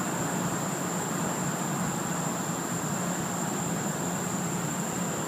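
Steady background hiss with a constant high-pitched drone and a low hum beneath it. It stays even throughout, with no thunder or other sudden sound.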